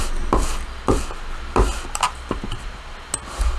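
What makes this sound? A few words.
computer mouse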